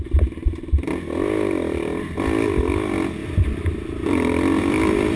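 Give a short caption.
Dirt bike engine revving up and down hard under changing throttle, heard close from a camera on the bike.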